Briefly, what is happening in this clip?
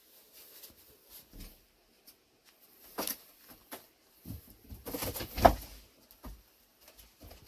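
Irregular rustling, bumps and knocks of a phone being handled while moving among stored items.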